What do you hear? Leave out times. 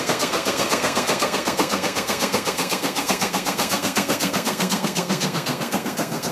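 Two-cylinder steam locomotive working hard under full steam, its rapid exhaust beats loud and rhythmic as it approaches and grows louder.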